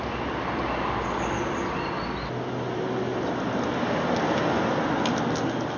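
Steady outdoor background noise with a low hum that stops about two and a half seconds in, a couple of short high bird chirps in the first half, and a scatter of faint sharp clicks in the second half.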